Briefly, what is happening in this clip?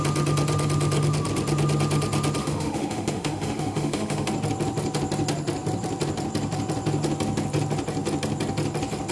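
CNY computerised embroidery machine stitching.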